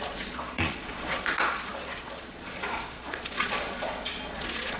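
Gloved hands tossing and working moist shredded pulled pork on a metal sheet pan, a soft wet squishing and rustling. Sharp knocks come at about a second in and again, loudest, at about a second and a half.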